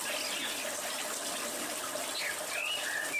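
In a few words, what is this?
songbird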